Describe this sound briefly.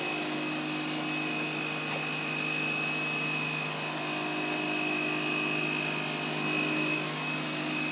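Pressure washer running steadily with a high whine, its spray hitting concrete.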